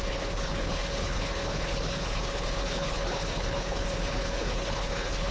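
Steady hiss with a low hum and a faint, even tone underneath, unchanging throughout: background noise such as a fan or microphone hiss.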